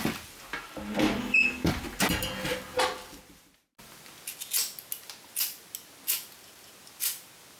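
A few knocks and short squeaks, then, after a brief pause, a handful of sharp crinkles as paper is crumpled and stuffed among kindling in a wood stove's firebox.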